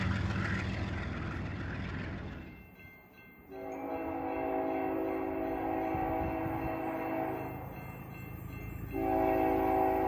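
A BNSF diesel locomotive and its freight cars rumbling past at close range, cut off about two seconds in. Then a train's multi-chime air horn blows one long blast of several steady tones, and a second long blast starts near the end.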